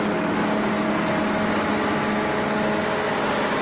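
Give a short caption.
Passenger train rolling past.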